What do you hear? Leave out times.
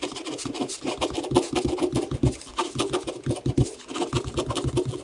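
Pen writing on squared paper: a quick, irregular run of short scratching strokes of the pen tip on the sheet.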